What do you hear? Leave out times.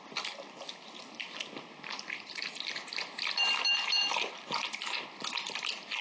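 Papillon dog eating udon noodles and vegetables in broth from a glazed ceramic bowl: wet lapping and chewing with many small clicks, and clusters of clinks where its teeth knock the bowl and it rings briefly.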